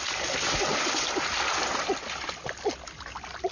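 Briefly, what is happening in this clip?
Hands thrashing and splashing in shallow muddy floodwater, grabbing at fish.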